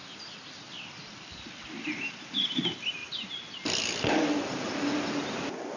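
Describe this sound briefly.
Mountain bike tyres rolling over a gravel forest trail, with two loud stretches of rolling noise as the bike passes close. Birds chirp in the quieter stretch between them.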